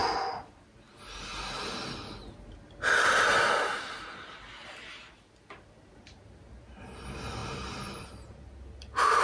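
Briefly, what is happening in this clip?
A person breathing deeply and audibly during a breathwork exercise.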